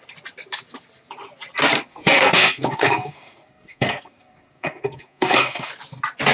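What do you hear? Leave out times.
Foil card-pack wrappers crinkling and tearing, and trading cards being handled, in irregular bursts.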